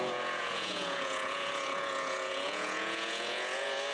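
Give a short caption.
Mega mud truck's engine revving hard while the truck spins through the mud. Its pitch drops sharply and climbs back again and again as the throttle is worked, over a steady hiss of mud and water thrown by the spinning tires.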